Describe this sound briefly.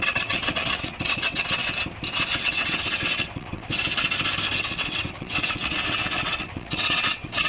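Manual wood lathe running while a hand-held turning chisel cuts into a spinning wooden vase blank: a steady scraping and shaving of wood over the running machine, breaking off briefly again and again.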